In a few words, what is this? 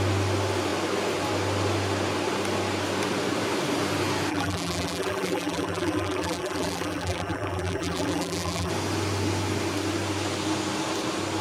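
machine hum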